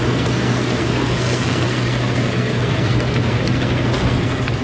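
A gold dredge's wash plant running: a steady low machinery drone under dense rushing water, with gravel spilling off the plant into the sea.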